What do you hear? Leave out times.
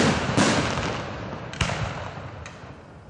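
Aerial fireworks shells bursting overhead in quick succession: about a dozen loud booms, each trailing off slowly.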